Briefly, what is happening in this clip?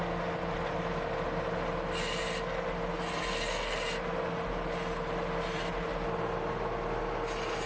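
Skid steer engine running steadily, heard from inside the cab while the machine creeps forward.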